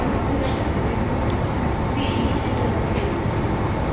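Steady low rumbling background noise, with faint voices.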